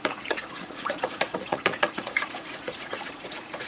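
Plastic spoon stirring a liquid yeast mixture in a square plastic tub, with irregular quick clicks and knocks, several a second, as the spoon hits the sides and bottom.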